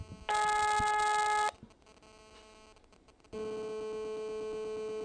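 Telephone ringback tone heard down the line while a call rings unanswered: one steady beep a little over a second long, starting just after the start. A steady hum comes in about halfway through.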